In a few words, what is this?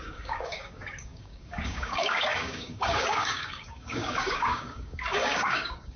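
water sloshing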